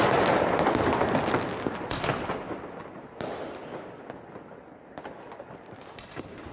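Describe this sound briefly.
Fireworks: a dense run of crackling and sharp pops.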